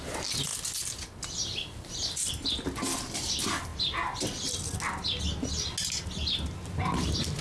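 A dog scuffling about at close range: irregular taps, scrapes and rustles with no steady rhythm.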